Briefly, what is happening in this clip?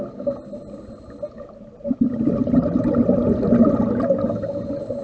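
Scuba diver breathing through a regulator underwater.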